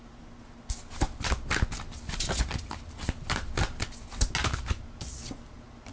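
A deck of divination cards being shuffled by hand: a run of quick, crisp card snaps starting about half a second in and lasting about five seconds, then fading out.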